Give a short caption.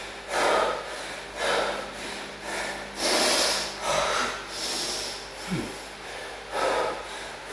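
A man breathing hard, out of breath from a high-intensity circuit of deadlifts, burpees and chin-ups.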